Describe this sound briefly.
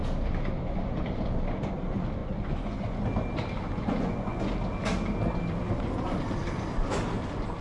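Wheeled suitcases rolling over a tiled floor: a steady rumble with irregular clicks as the small wheels cross the tile joints.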